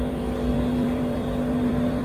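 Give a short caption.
A steady low hum with a faint rumble underneath, unchanging throughout.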